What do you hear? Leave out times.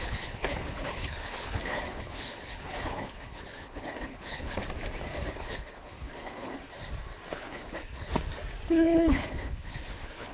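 Downhill mountain bike ridden fast down a rough track, heard from a camera on the rider: continuous rattling and knocking of the bike over ruts and roots over a steady low rumble of wind and tyres.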